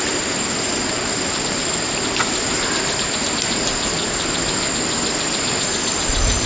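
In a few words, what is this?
water splashing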